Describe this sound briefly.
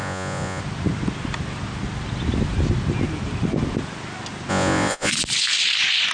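Wind buffeting an outdoor microphone: a low, uneven rumble that rises and falls in gusts.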